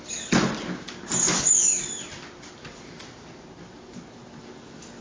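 A dog's squeaky chicken-leg toy squeaking as it is bitten: a short squeak about half a second in, then a louder, longer high squeak about a second later that slides down in pitch. Faint clicks follow.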